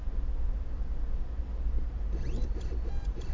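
Stepper motors of a desktop laser engraver driven by gSender starting a homing move: a whine rising in pitch as the axes speed up, then a few clicks, over a steady low hum.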